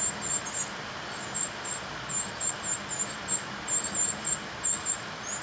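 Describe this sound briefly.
Northern cardinal nestlings begging for food: rapid, very high-pitched thin peeps in quick clusters.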